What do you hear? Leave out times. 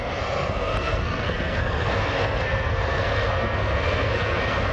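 Jet airliner's engines spooling up to take-off thrust.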